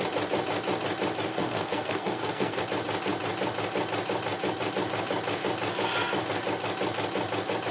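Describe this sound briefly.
CNY E960 computerized embroidery machine stitching out a design: the needle stitches rapidly in an even rhythm while the hoop carriage shifts the fabric.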